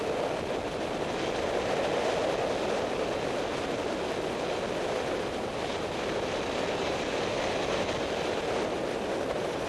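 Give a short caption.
Airflow rushing over the microphone of a camera carried on a paraglider in flight: a steady wind rush.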